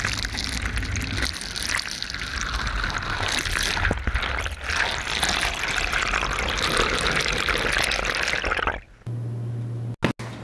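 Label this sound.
running tap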